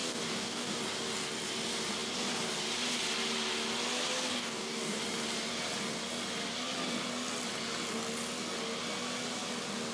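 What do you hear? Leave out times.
A small motor whirring steadily, with a slightly wavering hum and a hiss on top.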